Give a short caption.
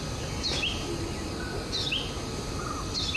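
Small bird chirping outdoors.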